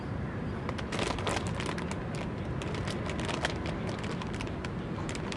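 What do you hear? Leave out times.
Plastic potato-chip bag crinkling and rustling in bursts as it is handled and pulled open.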